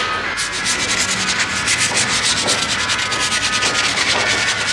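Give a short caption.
Hand rubbing quickly back and forth over a wooden frame, a fast run of even rasping strokes.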